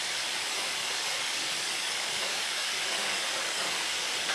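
Saxon IV K narrow-gauge steam locomotive No. 176 standing with steam escaping, a steady hiss, with a short knock near the end.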